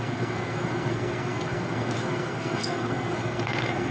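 Steady low hum of workshop background noise, with a few light clicks and a short scraping rattle near the end as metal and plastic fuser-unit parts are handled on a wooden bench.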